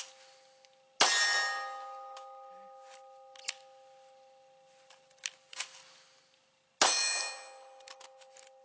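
Two pistol shots from a Glock 23 Gen4 in .40 S&W, about six seconds apart, each followed by a steel target ringing and fading over a couple of seconds. A few faint clicks fall between the shots.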